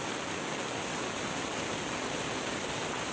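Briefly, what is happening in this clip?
Koshi River floodwater at high flood level rushing through the barrage, a loud, steady, unbroken rush of water.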